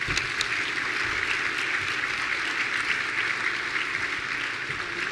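Audience applauding steadily, fading near the end.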